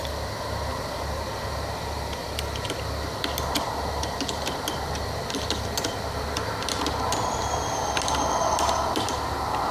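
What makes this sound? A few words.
pole clamp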